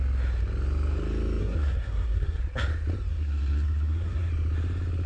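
Triumph Street Scrambler's 900 cc parallel-twin engine running at low revs, its note rising and falling with the throttle, plus a single sharp knock about two and a half seconds in.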